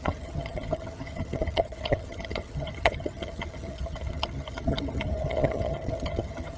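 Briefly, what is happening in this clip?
Underwater ambience recorded by a camera beneath the sea.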